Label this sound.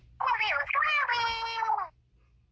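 human voice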